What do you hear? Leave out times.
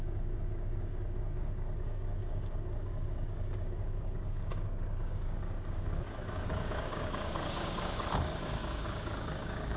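Mercedes-Benz SK 3234 truck's V6 diesel engine idling steadily, heard from inside the cab.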